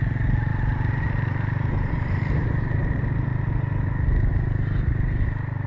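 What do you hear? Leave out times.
Small motorcycle engine running steadily while riding along, heard close up from on board.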